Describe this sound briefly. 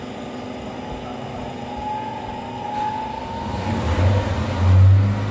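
Sandblasting cabinet at work: a steady hiss of compressed air driving abrasive grit onto a turbocharger housing.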